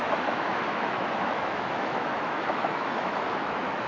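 Steady city traffic noise: an even rushing din with no single vehicle or horn standing out.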